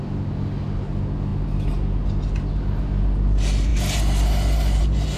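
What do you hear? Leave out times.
Aerosol brake parts cleaner sprayed through its straw into a scooter's final-drive drain hole.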